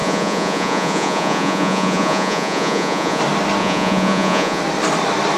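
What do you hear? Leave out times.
Steady mechanical hum with a hiss over it, like a running appliance or fan.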